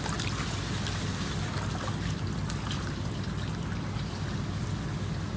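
Pool water gently splashing and lapping as swimmers move through it, over a steady low background hum.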